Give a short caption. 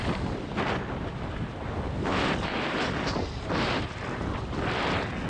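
Wind buffeting a helmet camera's microphone as a BMX bike races over a dirt track, with steady tyre noise and frequent knocks from the bumps.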